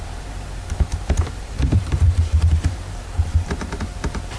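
Typing on a computer keyboard: irregular key clicks, with a quick run of keystrokes from about two to three seconds in.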